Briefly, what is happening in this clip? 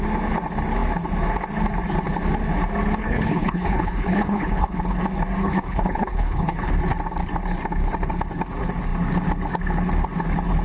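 Land Rover racer's V8 engine running hard under load, heard from inside the cab, its note rising and falling with the throttle over a constant low rumble.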